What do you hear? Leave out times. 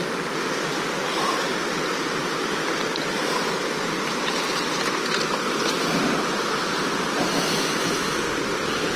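Steady rush of river water flowing over a weir and rapids.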